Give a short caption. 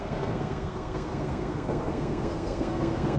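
Shizuoka Railway electric commuter train running past close by over the pointwork, its wheels clacking over rail joints and points. A held whine sounds as it goes by.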